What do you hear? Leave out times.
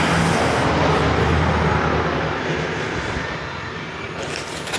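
A steady background hiss that slowly fades.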